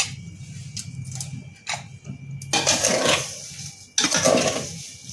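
A few light clinks from a steel bowl on a clay stove, then a hand mixing sugared mango pieces in the bowl, a scraping rustle in two stretches of about a second each, the second starting about four seconds in.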